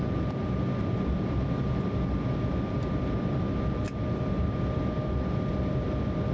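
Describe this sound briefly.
Cabin noise in an Embraer E170 taxiing on the ground: its two turbofan engines at taxi idle, with airflow, make a steady rumbling hiss with a steady high whine over it. A few faint ticks come through.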